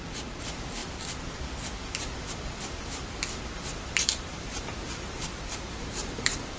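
Paintbrush bristles being flicked to spatter acrylic paint onto paper: a faint, steady run of short ticks, about three a second, with a few louder flicks among them.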